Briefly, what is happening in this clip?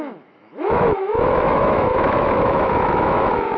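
Brushless motors and propellers of a 6-inch quadcopter (2207 1650kv motors on 6S) whining in flight.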